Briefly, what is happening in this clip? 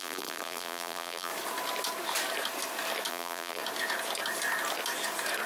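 Homemade soda-can Stirling engine running on candle heat, its bent-wire crank and connecting linkage clicking and ticking irregularly as the CD flywheel turns.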